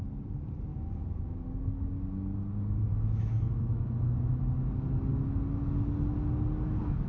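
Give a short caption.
Mini Cooper S R56's 1.6-litre turbo four-cylinder engine heard from inside the cabin while driving, with tyre and road noise underneath.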